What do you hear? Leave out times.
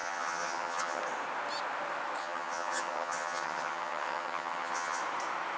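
Steady noise of distant road traffic.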